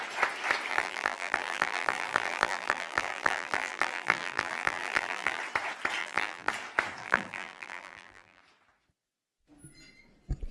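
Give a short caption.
Audience applauding.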